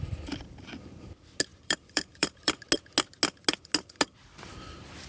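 About eleven sharp metallic taps in a quick even run, roughly four a second, starting about one and a half seconds in: a battery cable terminal being tapped down onto its post with a metal tool.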